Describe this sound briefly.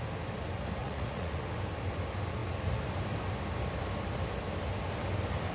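JNR Class EF58 electric locomotive standing still with its equipment running: a steady low rumble under an even hiss.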